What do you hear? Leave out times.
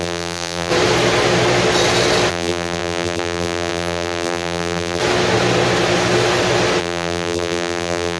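Steady room hum.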